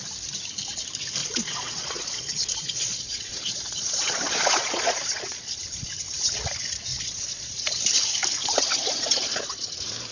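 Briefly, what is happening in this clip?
Water splashing and trickling as a bamboo-framed hand net is worked through a pond choked with water hyacinth. Scattered small clicks and crackles run through it.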